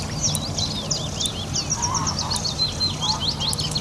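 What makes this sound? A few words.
birds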